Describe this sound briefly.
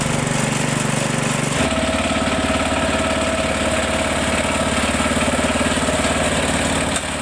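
Small riding-mower engines running with a steady drone.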